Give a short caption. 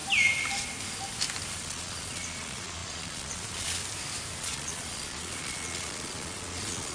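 Outdoor animal calls.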